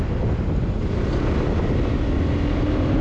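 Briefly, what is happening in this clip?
Wind buffeting the microphone of a moving motorcycle, with the bike's engine and road noise steady underneath.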